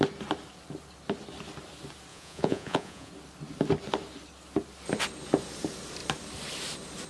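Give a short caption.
Spatula knocking and scraping against a bowl in irregular taps while meringue is folded into pancake batter.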